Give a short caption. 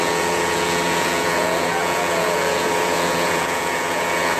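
A bass boat's outboard motor running steadily at high speed, a constant multi-tone hum over the rush of water.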